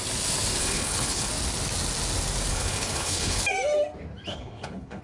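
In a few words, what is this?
sizzling meat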